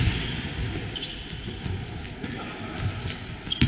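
Basketball game play on a gym court: a basketball thudding on the hardwood floor, with a hard impact at the start and another near the end, while sneakers squeak in short high chirps. The hall echoes.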